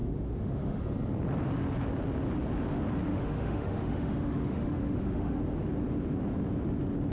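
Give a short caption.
Onboard sound of an E-flite Night Timber X RC plane in flight: its electric motor and propeller giving a steady whine over heavy wind buffeting on the camera's microphone.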